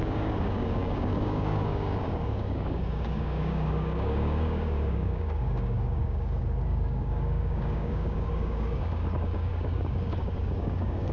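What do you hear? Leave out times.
Polaris RZR PRO XP side-by-side's engine running under load on a dirt hill climb, its pitch rising and falling again and again as the throttle is worked.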